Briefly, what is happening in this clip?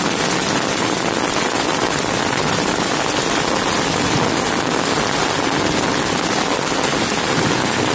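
Steady rain falling on a paved road and the roadside foliage, an even, unbroken hiss.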